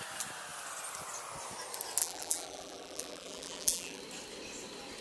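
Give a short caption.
Scattered sharp clicks and snaps as a freshwater crayfish's shell is cut with scissors and pulled apart by hand.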